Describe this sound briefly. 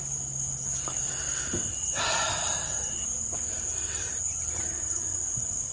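Steady high-pitched trilling of night insects in the grass, one unbroken chorus.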